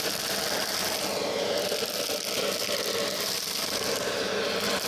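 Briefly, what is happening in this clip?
Cordless stick vacuum running steadily as its nozzle sucks up small shells, beads, sequins and coins.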